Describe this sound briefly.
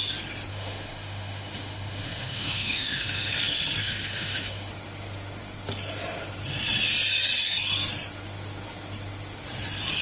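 A VG10 steel nakiri blade drawn across a wet 800-grit whetstone.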